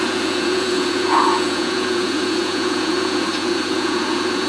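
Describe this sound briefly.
Hot-air rework station handpiece blowing steadily, its fan giving a constant hum with a thin high whine, as it preheats a multi-layer circuit board. A few short higher-pitched sounds come over it.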